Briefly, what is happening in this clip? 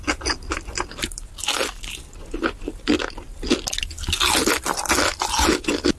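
Close-miked crunching and chewing of crispy fried chicken: a dense run of sharp, crackly bites and chews, with a few brief pauses.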